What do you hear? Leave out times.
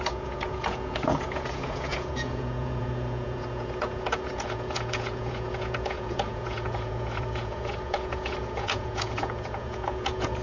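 Irregular small clicks and taps of a screwdriver turning screws and hands handling the plastic chassis of a 1/16 scale RC half-track, over a faint steady hum.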